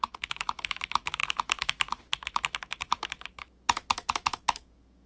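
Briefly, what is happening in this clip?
Typing on a Hexgears Immersion A3 low-profile mechanical keyboard with Kailh switches. It starts as quieter steady typing on the silent linear switches.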